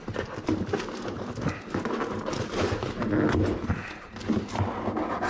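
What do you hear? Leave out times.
A cardboard shipping box being opened and unpacked: rustling and crinkling packaging with irregular clicks and several knocks as metal brace parts and hardware are handled.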